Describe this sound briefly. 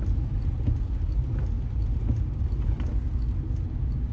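Inside a moving car on a wet road.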